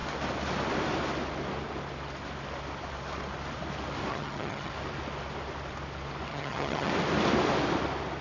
新屋綠色走廊, Xinwu Dist., Taoyuan City - Waves
Coastal block, at the seaside, Waves, High tide time, Wave block
Zoom H2n MS+XY
Taoyuan City, Xinwu District, 觀海路一段628號, 21 September 2017